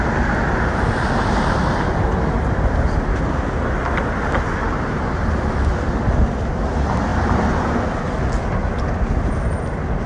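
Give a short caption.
Steady city street traffic noise: a continuous rumble of passing vehicles.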